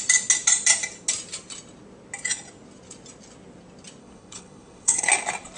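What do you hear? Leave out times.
Kitchen utensil clinking and scraping against a bowl as sauce is poured out of it.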